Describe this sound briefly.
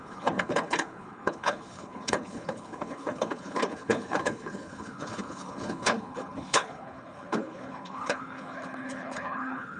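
Repeated sharp clicks and knocks of tools and metal parts as the old inducer draft motor is unbolted and lifted off the furnace's sheet-metal cabinet.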